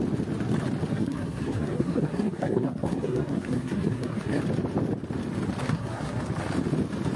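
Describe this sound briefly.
Wind buffeting the microphone on the move, a steady low rushing rumble that holds throughout as the camera keeps pace with a racing bullock cart on a dirt road.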